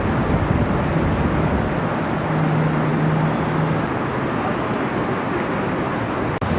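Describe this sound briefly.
Steady outdoor city noise, a constant wash of distant traffic picked up by a camcorder microphone.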